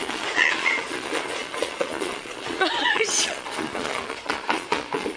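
Plastic pet food bowls clattering and scraping on a tiled floor as several small pets eat kibble from them and nudge them about, with a quick run of irregular clicks and knocks.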